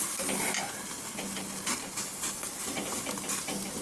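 Thin entrecote steaks sizzling on a hot charcoal grill grate, with frequent short, sharp crackles that are loudest in the first second.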